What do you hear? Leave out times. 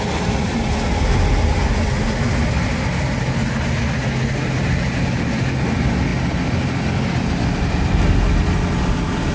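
Heavy diesel truck engines of a heavy-haul convoy running at low speed, a steady low drone. The tractor units include a camouflaged military eight-wheel tractor.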